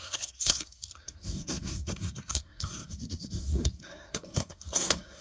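A bone folder rubbed firmly along the fold of kraft cardstock to sharpen the crease, a dry scraping and rubbing of card, with a few sharp clicks as the card is handled.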